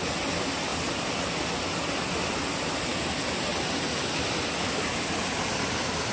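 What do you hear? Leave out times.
Small waterfall in a mountain stream pouring over rocks into a pool, a steady rushing of water.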